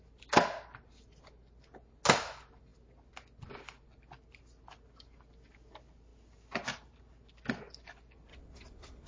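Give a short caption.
Plastic snap clips of an Asus Q301L laptop's bottom case popping loose as the case is pried apart.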